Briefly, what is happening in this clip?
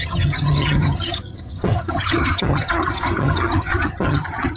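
A wooden stirring stick churning a watery mash of ground roots in an aluminium pot: wet sloshing and splashing with many small clicks.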